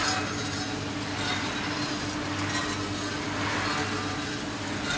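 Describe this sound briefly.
Chickpea (chana) roasting machine running: a steady motor hum.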